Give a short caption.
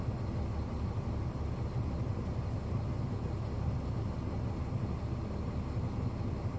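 Caterpillar C13 inline-six diesel of a NABI 40-SFW transit bus, heard from the rear seat, rumbling steadily at low speed.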